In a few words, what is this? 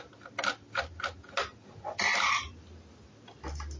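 toy train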